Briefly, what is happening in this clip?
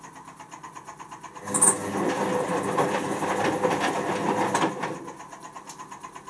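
Candy C1040 washing machine in the fill stage of its cotton pre-wash, the drum motor turning the load steadily.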